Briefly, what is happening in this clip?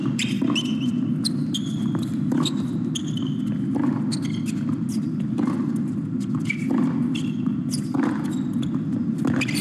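Tennis rally on an indoor hard court.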